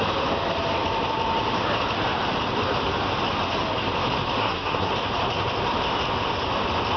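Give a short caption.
Passenger train running noise heard from an open carriage window.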